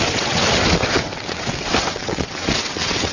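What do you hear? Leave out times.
Plastic shopping bag and the plastic wrapping of a pillow crinkling and rustling right against the microphone as the pillow is pulled out of the bag.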